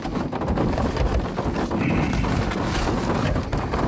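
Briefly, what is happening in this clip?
Rain pattering steadily on a car roof, heard from inside the cabin, with irregular rustles and knocks of gear being stuffed into a backpack.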